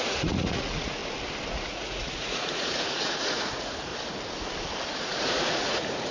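Sea waves washing and breaking over shoreline rocks, a steady rushing hiss that swells near the end. There is a brief low thump about half a second in.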